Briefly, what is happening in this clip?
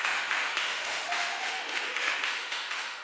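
Audience applauding.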